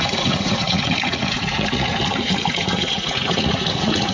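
Water gushing and splashing steadily onto a water surface, with many small splashes.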